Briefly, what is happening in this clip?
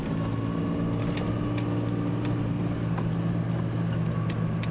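Off-road vehicle's engine running steadily at low trail speed, a constant low drone.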